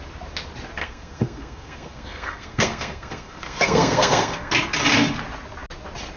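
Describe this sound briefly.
Metal cookware being handled.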